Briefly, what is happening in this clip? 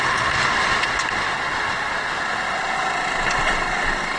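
Racing kart engine heard from onboard the kart.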